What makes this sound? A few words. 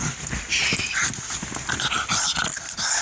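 dog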